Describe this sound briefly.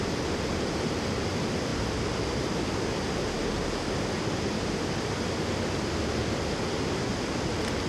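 Steady rushing of running river water, an even hiss that does not change.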